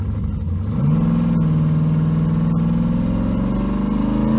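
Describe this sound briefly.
Engine of a 1500 hp Chevrolet S10 street truck, heard from inside the cab. It idles with a low, uneven rumble.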